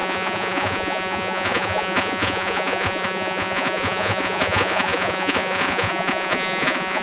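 A steady, even hiss, with short, high bird chirps about five times over it.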